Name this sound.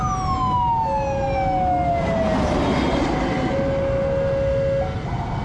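level crossing alarm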